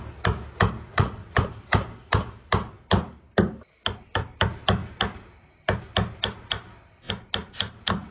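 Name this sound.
wood rasping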